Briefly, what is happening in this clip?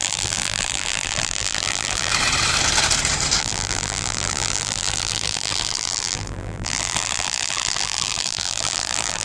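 Toy remote-control rock crawler driving over asphalt: its small electric motor and plastic gears whirring with a rattle, and its rubber tyres hissing on the rough surface.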